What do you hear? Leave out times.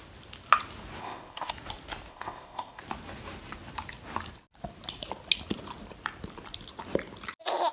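A sleeping Doberman grinding its teeth: a run of small clicks and ticks.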